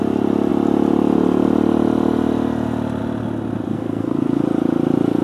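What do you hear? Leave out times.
Kawasaki D-Tracker 150 SE's single-cylinder four-stroke engine running under way, heard from the rider's position. Its note rises and falls several times as the throttle is opened and closed.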